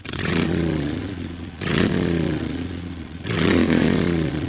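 Motorcycle engine revved three times in quick succession, each rev climbing sharply in pitch and then falling slowly back.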